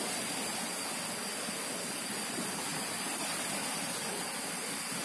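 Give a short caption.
Fast-flowing river rushing over rocks and rapids: a steady, even hiss of running water.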